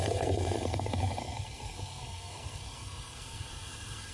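Soda pouring in a thin stream from a small plastic bottle into a glass mug full of ice. It splashes loudest in the first second or so, then settles to a softer steady hiss, with a low steady rumble underneath.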